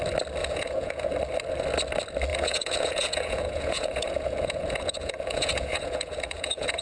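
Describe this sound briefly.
Mountain bike ridden fast over a dirt forest trail, heard from a camera mounted on the bike: a steady rush of tyre and riding noise with many small rattles and knocks from the bumps.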